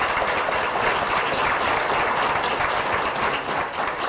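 Audience applauding: many people clapping together in a dense, steady patter that eases slightly near the end.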